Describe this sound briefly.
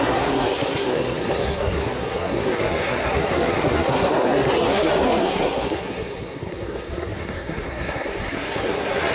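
Small waves breaking and washing up a sandy beach.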